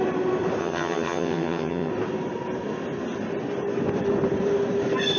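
Freight train of tank cars rolling past close by: a loud steady rumble of wheels on rail, with a steady whining tone from the wheels and a few clicks as trucks cross rail joints.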